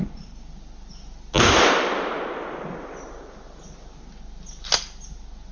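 A single shotgun shot about one and a half seconds in, its report echoing away through the woods over about a second and a half. A short faint click comes near the end.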